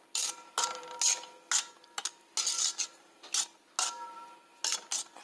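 Metal spoon stirring thick barbecue sauce in a stainless steel mixing bowl, the spoon clinking against the bowl's side about twice a second, each clink leaving a short metallic ring.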